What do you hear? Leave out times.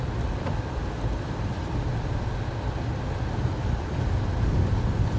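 Low, steady rumble of a car driving on a snow-covered highway, heard inside the cabin.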